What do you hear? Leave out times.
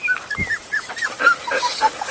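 Four-week-old Texas Heeler puppies whimpering: many short, high-pitched squeaks and whines, one after another.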